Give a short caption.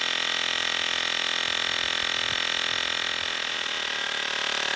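Airmoto cordless tire inflator's small piston compressor running steadily while pumping up a car tire, a mechanical hum with a fast, even pulsing.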